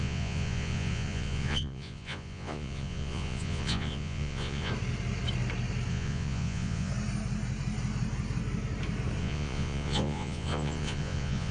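Pickup truck engine idling steadily, with a few light knocks and clanks over it, the loudest near the end.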